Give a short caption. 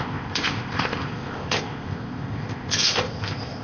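Plastic product pouch being crinkled and torn open by hand.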